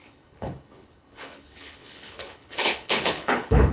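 A leather sword belt being unbuckled and pulled off over a mail-and-cloth costume: a few short clicks and rustles near the end, then a dull thump just before the end.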